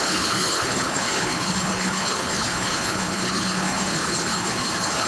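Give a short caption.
Dyson V6 cordless stick vacuum lifted with a few handling clicks.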